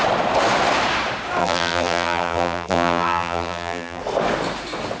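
Wrestlers' bodies thudding onto the padded ring floor several times, sudden loud impacts over voices.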